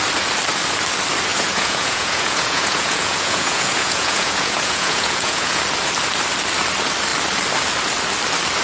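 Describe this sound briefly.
Steady rain falling on a surface: an even hiss with faint scattered drop ticks.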